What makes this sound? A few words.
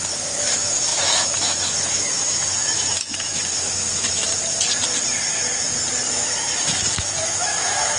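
pouring water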